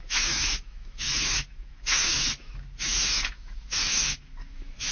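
Aerosol spray can of plastic primer spraying in short stop-start bursts, about one a second, seven in all, laying down the first primer coat.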